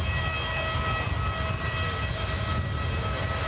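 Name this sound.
vehicle engines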